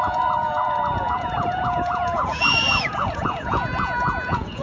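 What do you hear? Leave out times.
Race-side noisemakers: plastic horns sounding long, steady notes that step up and down in pitch and overlap.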